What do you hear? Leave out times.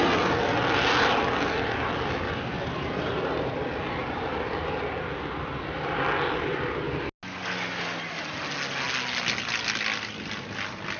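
F-16 fighter jet's single turbofan engine roaring during a pass.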